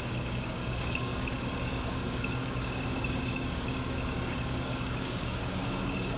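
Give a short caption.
An engine idling steadily, a constant low hum with a thin steady high tone above it.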